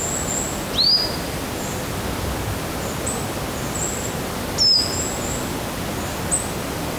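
Small woodland birds calling: thin, very high short notes at intervals, with two louder whistled calls, one about half a second in that sweeps sharply upward and one about four and a half seconds in that falls in pitch, over a faint steady hiss of woodland air.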